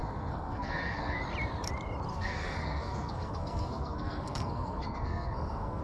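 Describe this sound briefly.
Birds calling in short chirps, several times over a steady low rumble, with a couple of sharp clicks.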